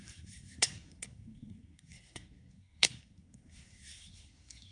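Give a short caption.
Campfire crackling under a pan of steak and vegetables.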